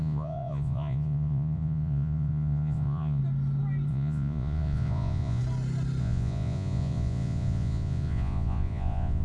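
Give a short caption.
Koenigsegg Regera's twin-turbo V8 running low and steady.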